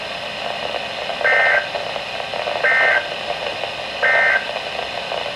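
A Midland weather alert radio's speaker sends the Emergency Alert System end-of-message code: three identical short two-tone data bursts, evenly spaced about a second and a half apart, over faint radio hiss. These bursts mark the end of the Severe Thunderstorm Warning message.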